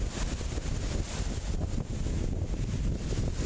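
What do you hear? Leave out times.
Strong wind buffeting the microphone in a loud, steady low rumble, over the wash of waves breaking along the shore.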